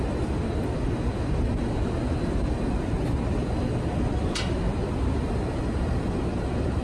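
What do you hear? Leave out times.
Steady low city rumble of distant traffic and machinery, with an even hum underneath and a few faint clicks.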